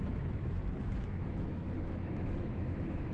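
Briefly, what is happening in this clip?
Steady rumble of a car driving along a road, with road and wind noise heard from inside the cabin.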